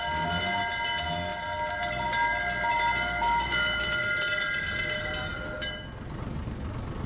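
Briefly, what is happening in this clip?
A fire engine's bell ringing continuously over the low rumble of the truck's engine.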